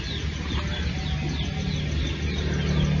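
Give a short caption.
A small bird chirping over and over in short, quick falling notes.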